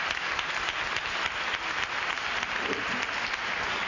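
Audience applauding, a dense, steady patter of many hands clapping that begins to ease off near the end.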